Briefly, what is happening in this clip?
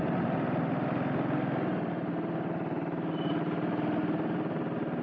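Honda CB400SS's single-cylinder engine running steadily at low speed in slow traffic.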